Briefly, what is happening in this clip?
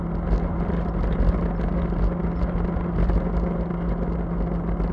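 Steady wind rush over a bicycle-mounted camera's microphone while riding, mixed with tyre noise on wet asphalt. A steady low hum runs underneath.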